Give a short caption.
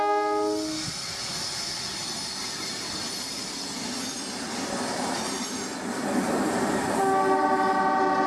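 NSW 44 class diesel-electric locomotive approaching under power, its engine rumble growing louder.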